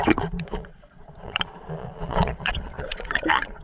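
Creek water sloshing and gurgling around a submerged camera moving just below the surface, in irregular splashes and knocks.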